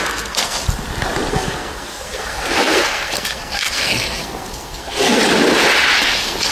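Small waves breaking and washing up over a shingle beach in two surges, the second, about five seconds in, the loudest. Wind rumbles on the microphone, and there are a few sharp clicks.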